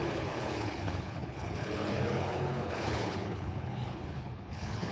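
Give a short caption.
Demolition derby cars' engines running and revving, with the pitch rising and falling several times over a dense, steady engine noise.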